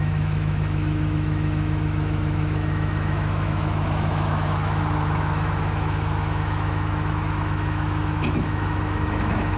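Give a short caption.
Tow truck's engine idling steadily, a constant low hum.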